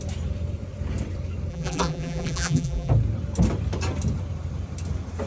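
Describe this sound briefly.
Steady low rumble of a fishing boat drifting on the water, with water splashing against the hull and scattered irregular knocks and clicks.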